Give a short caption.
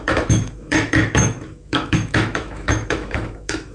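A metal utensil knocking and scraping inside a funnel while it pokes thick mango pulp down into a bottle.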